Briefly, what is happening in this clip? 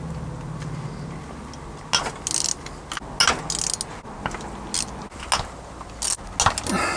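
Hand tools and steel bolts clicking and clinking as the bolts holding the lower crankcase to the engine are undone. The clicks come at irregular intervals.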